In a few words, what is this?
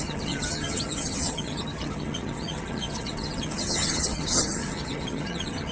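chick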